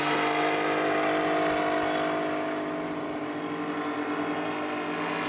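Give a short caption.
Saito FG-60R3 three-cylinder four-stroke radial petrol engine of a large radio-controlled Pietenpol Air Camper, running in flight with its propeller.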